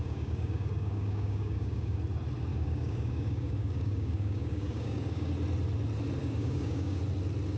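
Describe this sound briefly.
Passenger train passing close by: the GE diesel-electric locomotive's engine gives a loud, steady low drone, while the coaches roll past on the rails with a hiss of wheel noise that swells at times.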